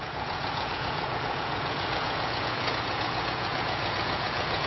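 Tractor diesel engines idling, a steady low rumble that grows louder over the first second.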